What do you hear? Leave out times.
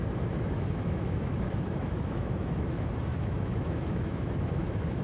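Steady, unbroken road and engine noise of a car driving, heard from inside the cabin.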